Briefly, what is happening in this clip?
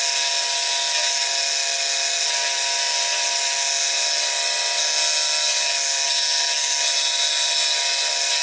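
Milling machine with a small end mill cutting a metal ejector blank, the spindle and cut making a steady whine of several tones over a hiss.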